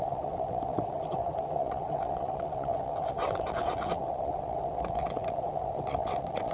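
Metal spatula scraping pressed powder eyeshadow out of a palette pan: faint short scratches, with a longer run of scraping about three and a half seconds in.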